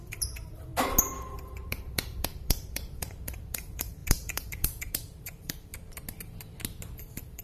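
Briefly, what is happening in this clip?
Caged lovebird giving a few short, high chirps over a quick, steady run of small clicks, with a few louder sharp knocks.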